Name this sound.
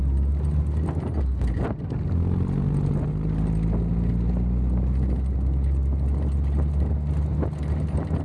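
jeep engine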